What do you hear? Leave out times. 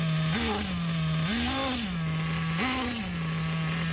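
Hong Nor nitro glow engine in an RC car idling steadily.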